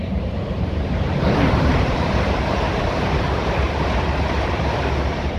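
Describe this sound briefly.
Two coupled East Midlands Railway Class 360 electric multiple units passing through.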